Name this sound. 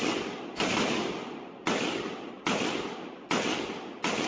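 rifle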